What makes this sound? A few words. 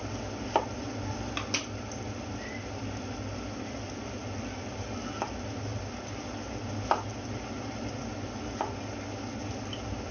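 knife chopping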